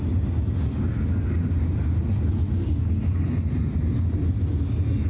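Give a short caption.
Double-stack intermodal freight cars rolling past on a CSX freight train.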